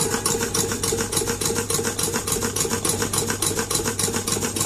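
Homemade Stirling engine running, its moving parts giving a faint, fast, even ticking of about eight clicks a second.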